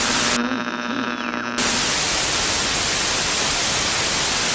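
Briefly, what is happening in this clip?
Television static played through the theatre sound system. A steady hum with faint wavering whistles is cut by several short bursts of loud hiss.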